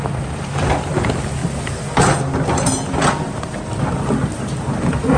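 Kobelco excavator's engine running steadily while its bucket works through rock, with stones and gravel clattering and grinding. Sharper crashes come about two and three seconds in, and again near the end.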